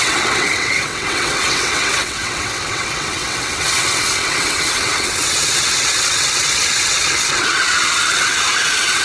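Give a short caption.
Oxy-fuel cutting torch flame hissing steadily while it preheats the steel forklift fork for cutting.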